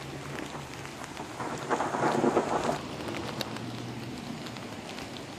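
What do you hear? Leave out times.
Sleet pattering steadily on pavement and parked cars, with scattered sharp ticks of ice pellets striking.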